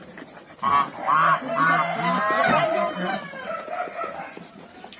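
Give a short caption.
Domestic geese honking.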